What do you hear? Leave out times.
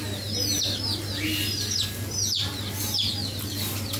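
Birds chirping.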